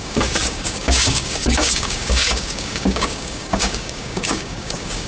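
Footsteps across a debris-strewn floor in an abandoned house: a step about every 0.7 seconds, each with a sharp crackle and a low thud, loudest near the start and fading after a few seconds.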